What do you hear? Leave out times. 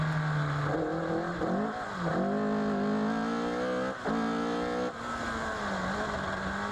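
Opel Kadett C Coupé rally car's engine revving hard under full throttle.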